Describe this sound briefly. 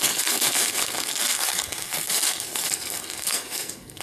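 Thin plastic shrink-wrap being torn off a Blu-ray case, crinkling and crackling.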